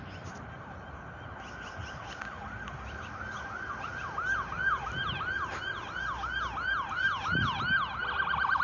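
Emergency vehicle siren sounding a repeating swooping wail of about two swoops a second, switching about three-quarters of the way through to a fast warble, then fading.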